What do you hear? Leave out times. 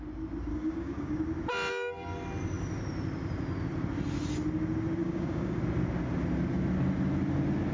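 V/Line Sprinter diesel railcars idling.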